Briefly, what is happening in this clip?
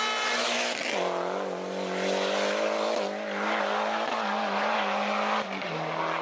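Rally car engine revving hard in rapid stuttering bursts as it takes a tight bend.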